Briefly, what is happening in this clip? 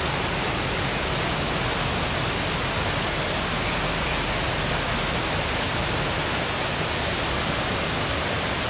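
Waterfall roaring.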